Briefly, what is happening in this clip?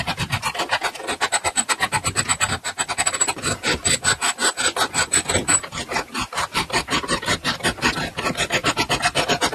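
A flat steel hand file rasping back and forth across a small steel piece held in a vise, in quick, even strokes.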